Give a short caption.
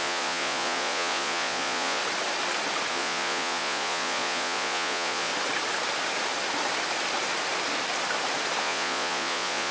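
Heavy rain shower falling on forest foliage, a steady, even hiss.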